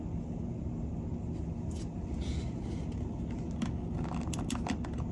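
Steady low rumble of a car driving, road and engine noise, with a few light clicks a little after four seconds in.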